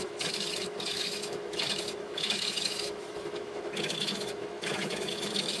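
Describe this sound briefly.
Bowl gouge cutting a spinning olivewood bowl blank on a wood lathe.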